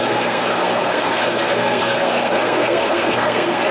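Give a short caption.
Steady running and trickling water of an aquarium's circulation, an even hiss that does not change.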